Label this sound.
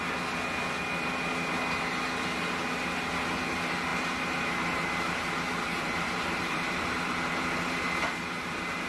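machine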